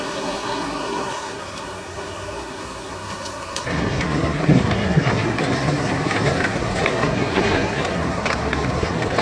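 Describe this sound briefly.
A mobile crane truck's engine running steadily with a held tone.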